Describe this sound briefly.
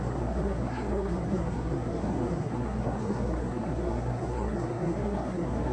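Aquarium sponge filter running, its air supply bubbling steadily up the lift tube over a constant low hum.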